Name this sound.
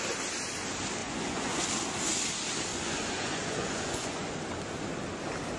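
floodwater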